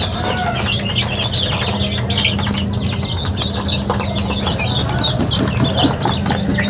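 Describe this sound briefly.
Chickens clucking and chirping as they feed, many short calls overlapping throughout, over a steady low hum.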